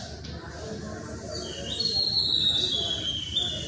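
Chalk drawing on a chalkboard: a few sharp taps as the chalk strikes the board, then, from about one and a half seconds in, a run of high-pitched squeaks as the chalk is drawn along it.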